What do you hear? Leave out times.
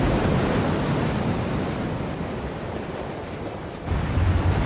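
Whitewater rushing and pouring over waterfalls as one continuous noise.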